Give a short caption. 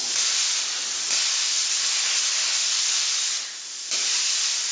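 Hand-held plasma cutter cutting steel off an axle casing.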